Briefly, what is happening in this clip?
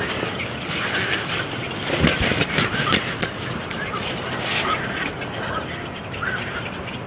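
Frogs calling: many short, repeated croaks.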